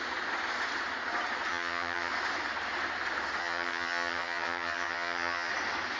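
Diesel tractor engine running steadily, heard as a dense, even mechanical noise with no clear changes in pace.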